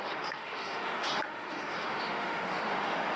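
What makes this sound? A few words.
outdoor ambience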